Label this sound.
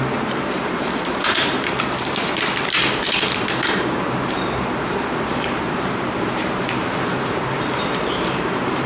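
newspaper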